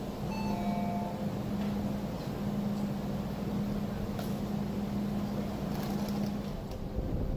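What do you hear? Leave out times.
MTR Disneyland Resort Line M-Train at the platform: a steady electric hum from the train.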